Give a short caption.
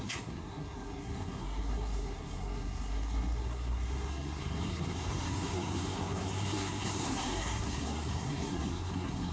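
Heavy diesel engines of a wheel loader and dump trucks running under load as rock fill is pushed.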